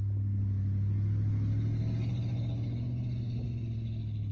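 Ford Bronco's engine pulling under load as the truck drives up soft sand. It is a loud, steady low drone that swells in the first moment, then holds nearly even in pitch.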